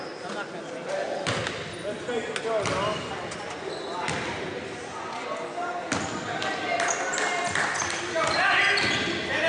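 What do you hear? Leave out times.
A basketball bouncing on a hardwood gym floor, with indistinct voices echoing in a large gym.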